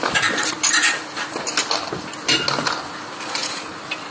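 Bike polo play: scattered sharp clacks and clinks of polo mallets and bicycles, the loudest about a second in.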